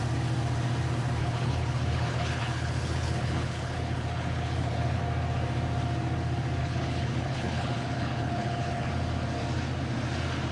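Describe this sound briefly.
MBTA commuter rail diesel locomotive running with a steady low drone as the train moves along the line.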